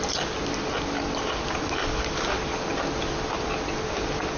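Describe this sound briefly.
Close-miked chewing of a mouthful, with scattered small crunches and clicks from frog bones in the chili dip, over a faint steady hum.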